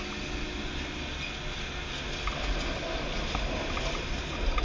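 Chairlift carrying riders up from the loading station: a steady rushing noise with a low rumble that grows louder and more uneven near the end.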